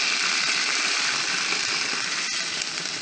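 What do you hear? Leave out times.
White wine poured into a hot frying pan of browned chicken pieces, the pan sizzling hard as the liquid hits.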